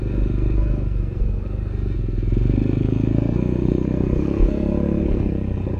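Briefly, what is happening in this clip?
Small 110cc four-stroke pit bike engine running under way, its note rising and falling as the throttle is worked on and off.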